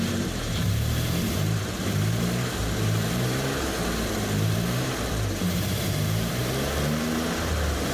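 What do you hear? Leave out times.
Jaguar Mk2's 3.8-litre XK straight-six engine running, its pitch rising and falling unevenly.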